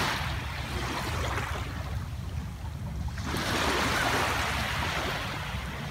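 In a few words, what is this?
ocean surf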